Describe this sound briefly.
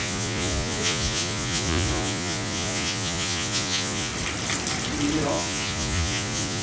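Steady rain falling: an even hiss of drops with many small, crisp drip ticks scattered through it.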